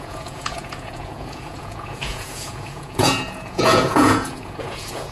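Stainless steel pan lid clanking: three sharp metal knocks in the last two and a half seconds, the last the loudest, each with a short ring.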